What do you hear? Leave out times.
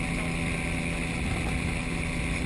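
Gyrocopter's engine and propeller running steadily in flight, under a constant rush of noise.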